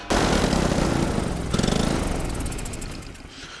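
Paramotor engine and propeller throttled up suddenly, then losing power and dying away over the last second or so: the engine cutting out, which the pilot puts down to worn perishable parts he had not replaced.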